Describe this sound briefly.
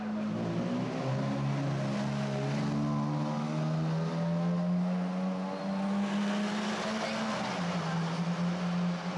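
Supercar engines running and revving in slow street traffic, the pitch rising and falling with the throttle.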